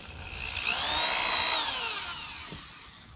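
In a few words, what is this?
power drill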